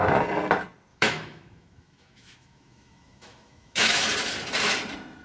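Kitchen handling noises: a clatter lasting about a second, a sharp knock just after, then a glass baking dish scraping as it slides across a metal oven rack for about a second near the end.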